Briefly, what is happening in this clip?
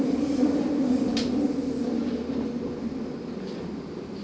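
Electric train's running noise dying away: a low hum fading steadily, with a few sharp clicks of the wheels over rail joints.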